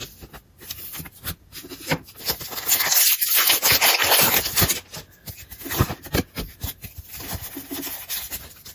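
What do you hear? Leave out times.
Foil Pokémon booster-pack wrapper crinkling as it is handled and torn open at the crimp, mixed with the light slide and tap of trading cards.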